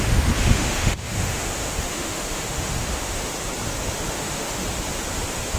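Steady rushing roar of a tall waterfall's falling water. About a second in the sound breaks off for a moment, then goes on slightly quieter, with less low rumble.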